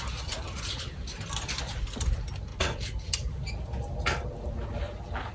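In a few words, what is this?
clicks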